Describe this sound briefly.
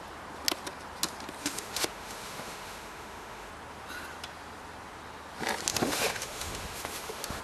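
Movement noise at night.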